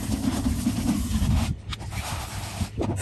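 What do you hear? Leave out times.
Rubbing and scraping as a whole striped bass is cleaned in a plastic washtub, with scattered clicks and knocks against the tub.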